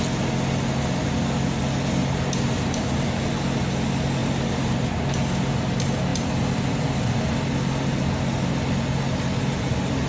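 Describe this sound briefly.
Laser cutting machine running as it cuts a sheet: a steady mechanical hum with several held low tones, and a few faint ticks scattered through it.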